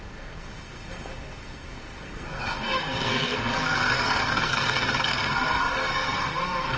Alnwick Gardens, Alnwick, UK - Forgotten Garden Adventure Golf soundtrack ...
Adventure Golf ... Alnwick Gardens ... recording of soundtrack ..? tape loop ..? sound installation ..? as background to this feature ... stood next to one speaker recorded with open lavaliers clipped to baseball cap ... background noise of wind ... rain ... voices ... and a robin ...